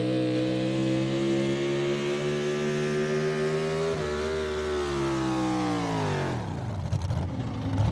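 Pro Stock 4x4 pulling truck's engine running at high revs under full load as it drags the sled. Its pitch then falls over about a second and a half as the truck comes to a stop at the end of its pull. A rougher, crackling engine sound follows.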